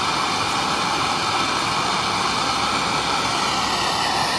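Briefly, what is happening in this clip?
Handheld gas torch burning with a steady hiss, its flame heating the cap of a homemade oxalic acid vaporizer pipe.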